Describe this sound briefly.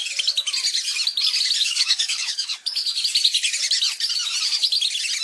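A flock of whistling ducks (belibis) calling without a break: many high, thin whistles overlapping in a dense chorus.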